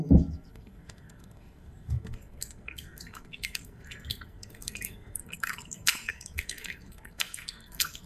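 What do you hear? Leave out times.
Water dripping and splashing as raw chicken breasts are handled and rinsed in a glass bowl of water.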